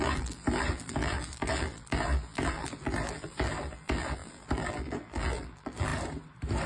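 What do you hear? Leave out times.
Soap being grated on a metal box grater.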